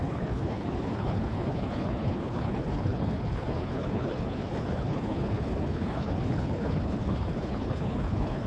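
Small rocky stream rushing over short cascades into a pool: a steady, unbroken rush of water.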